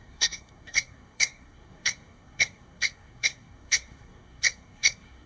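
Grey squirrel calling: a string of short, sharp barks, about two a second.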